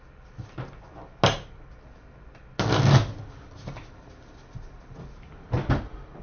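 Cards being dealt and handled on a wooden tabletop: a few short brushing snaps, with a longer rustle about two and a half seconds in.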